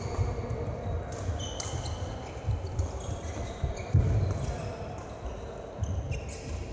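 Repeated dull thuds of a ball game, with one loud thud about three and a half seconds in and a few short high squeaks like shoes on a court floor.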